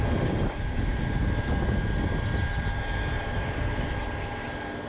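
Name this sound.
engine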